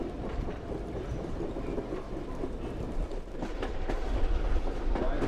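Passenger train coach rolling along the rails, a steady running rumble heard from the open coach window. From about halfway through, the wheels give a run of sharper clacks over the rail joints.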